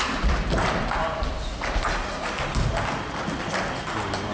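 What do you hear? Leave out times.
Table tennis balls being hit and bouncing: many short, sharp clicks of celluloid-type balls on bats and tabletops at irregular intervals, from the filmed table and others around it, with voices in the background.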